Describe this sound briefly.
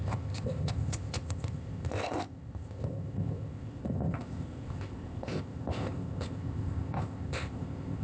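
Steel brick trowel knocking and scraping against bricks and mortar: a run of sharp taps and scrapes.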